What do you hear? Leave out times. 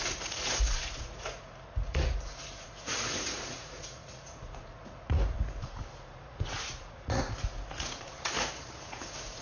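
Trading-card pack wrappers and a cardboard hobby box handled by hand on a tabletop: crinkling and rustling.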